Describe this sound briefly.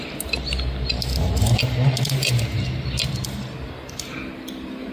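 Steel Torx L-keys clinking against each other in their plastic holder as a hand picks out the T25 key.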